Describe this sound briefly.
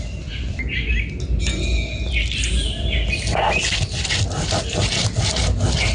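Stone grinding on a shil-pata, the hand stone worked back and forth over the flat stone to crush onion and garlic into a spice paste.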